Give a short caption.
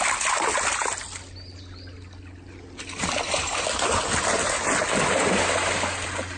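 Dogs splashing and wading through a shallow stream, with the water trickling and running around them. The splashing comes in two busy stretches with a short lull between.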